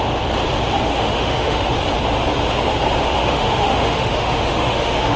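A model train running on the layout's track: a steady rushing rumble with no clear beat or tone.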